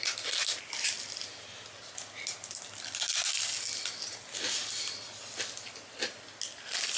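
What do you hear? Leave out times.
Paper food wrapper crinkling as it is handled and peeled back, with crisp crunching bites and chewing of a fried potato snack.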